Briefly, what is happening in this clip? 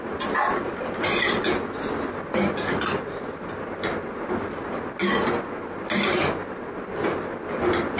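Steel spatula scraping and knocking against a metal kadhai as crushed dry instant noodles are stirred and roasted, in irregular strokes.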